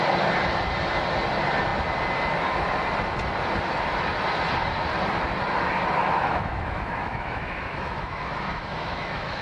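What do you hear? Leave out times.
Airliner engines running steadily at an airport.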